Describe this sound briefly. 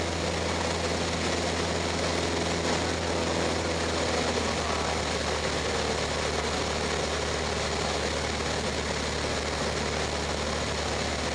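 Cessna 152's four-cylinder Lycoming piston engine and propeller droning steadily in flight, with rushing air noise.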